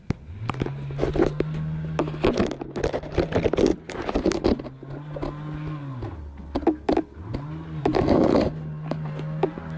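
An engine running steadily, its pitch dropping and coming back up twice, under repeated knocks and clatters, typical of timber being handled and loaded.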